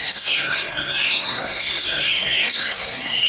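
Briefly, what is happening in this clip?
Several caged white-rumped shamas singing at once, their varied whistles, trills and rapid chattering phrases overlapping without a break.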